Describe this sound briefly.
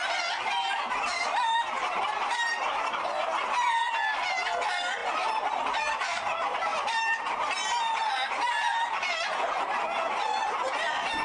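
A large flock of White Leghorn chickens, hens and roosters together, clucking and cackling in a steady, dense chorus of overlapping calls, with roosters crowing now and then.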